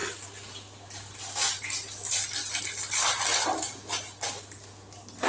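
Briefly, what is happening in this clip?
Small plumbing fittings being handled and fitted by hand: scattered clicks, rustles and scrapes of plastic and metal parts.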